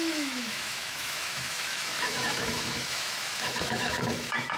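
Vegetables sizzling as they stir-fry in a hot wok, stirred with a wooden spatula. About a second before the end comes a quick run of sharp knocks and clatter from the wok and spatula as the vegetables are tossed.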